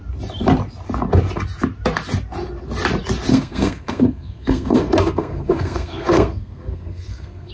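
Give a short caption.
Cardboard box and packaging being handled as a white router is opened and lifted out.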